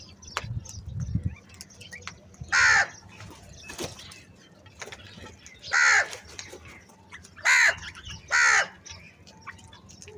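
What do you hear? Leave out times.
A flock of house crows feeding.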